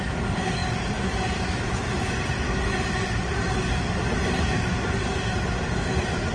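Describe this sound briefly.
Long coal train of hopper wagons rolling past close by: a continuous rumble of steel wheels on the rails with steady squealing tones from the wheels.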